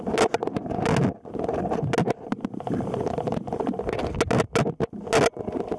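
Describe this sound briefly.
Muffled underwater rumble as picked up by a camera in the water, with many short clicks and knocks scattered through it.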